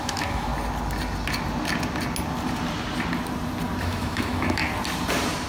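Scattered light clicks and taps of hard plastic and metal as a plastic baby seat and its pivot knob are worked onto the wire frame of a metal shopping trolley, a few sharper clicks coming about four and a half seconds in.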